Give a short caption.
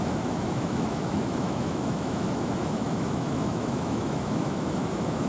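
Rushing water: a cascade pouring over a stone weir into the river, a steady, even noise with no change.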